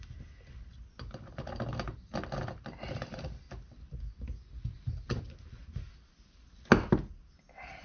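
A T-handle tool working the cylinder bolts of a Stihl MS 200T chainsaw engine as they are cracked loose: scattered small metal clicks and knocks, with one loud knock about six and a half seconds in.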